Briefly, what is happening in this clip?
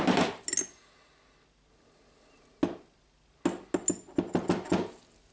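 Hammer tapping gently on a metal tube used as a drift, driving a new oil seal into the tool holder of a Hitachi DH28PCY rotary hammer.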